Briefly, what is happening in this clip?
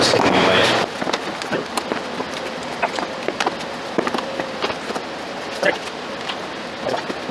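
Scattered clicks, knocks and rattles of a motorcycle seat's plastic base being pushed down and worked onto the frame and fuel tank, which does not fit.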